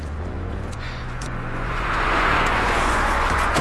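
Film-scene ambience: a steady low hum, with a rushing noise that swells through the second half and a couple of faint ticks near the end.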